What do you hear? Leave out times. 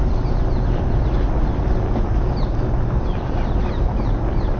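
Steady low rumble of a power wheelchair travelling along a path, with small birds chirping throughout in quick series of short falling notes.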